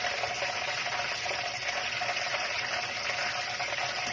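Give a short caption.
Whole chicken deep-frying in hot oil, a steady sizzle.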